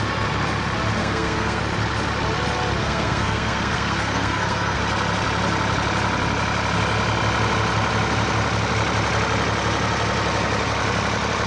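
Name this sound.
tractor engine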